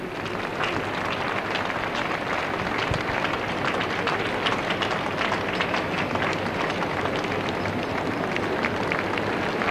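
A large audience applauding, dense clapping held at a steady level.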